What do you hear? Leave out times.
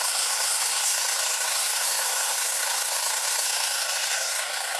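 Pressure washer running steadily, its wand spraying a water jet onto a carpet floor mat and wet concrete: a loud, even hiss throughout.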